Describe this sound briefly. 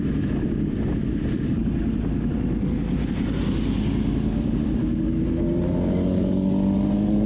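Sport motorcycle's engine running over a steady low rumble as the bike rolls off slowly.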